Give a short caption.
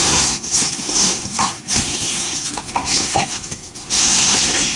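Dogs and a cat play-wrestling: snuffling and breathing through the nose, with fur rustling and paws scuffing in irregular bursts.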